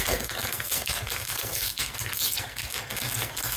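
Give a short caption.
Tissue paper crinkling and rustling as it is unfolded by hand from around the parcel's contents.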